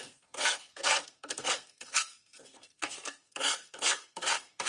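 A hand file scraping along the cut edge inside a sheet-metal stove pipe, taking off the burrs in short, quick strokes of about three a second, with a pause of about a second midway.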